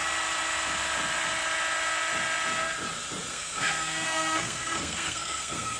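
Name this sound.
router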